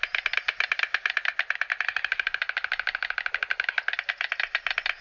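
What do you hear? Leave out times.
White stork clattering its bill.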